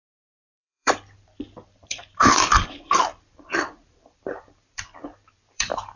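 A person chewing a mouthful of peeled sugarcane close to a clip-on microphone: about ten crunching bites, starting about half a second in, the loudest about two and a half seconds in.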